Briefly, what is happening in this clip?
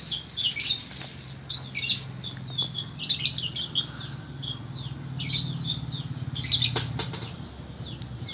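Small birds chirping over and over in short, high calls.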